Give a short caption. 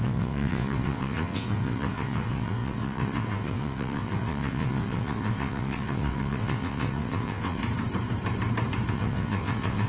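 Homemade linkage-and-flywheel magnet machine running steadily on its electric drive motor.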